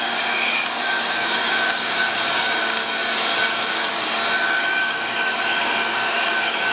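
Electric power tool running steadily with a thin high whine as a steel bolt is shaped into a hinge pin. A little before the end it cuts abruptly to the hiss of a belt grinder sanding the pin and throwing sparks.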